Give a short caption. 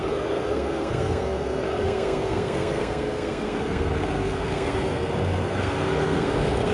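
Tongde 1/16-scale M60A3 RC tank driving across a hardwood floor. Its electric drive motors and gearboxes whine over a steady drone, the pitch rising and falling as it changes speed.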